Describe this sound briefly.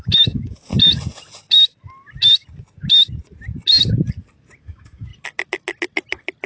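Grey francolins calling.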